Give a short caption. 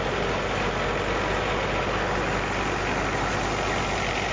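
Tractor-driven Yunas wheat thresher running steadily and loudly under load as wheat is fed in, its threshing drum, belts and fan going together with the tractor engine that drives it.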